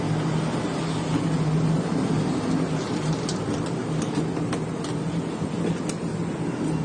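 A dog eating dry kibble from a plastic bowl: irregular crunches and clicks, thickest in the middle of the stretch, over a steady low hum.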